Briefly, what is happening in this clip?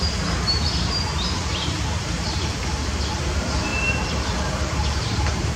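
Outdoor ambience: a steady low background rumble with small birds chirping in short scattered bursts, a few brief single whistled notes among them.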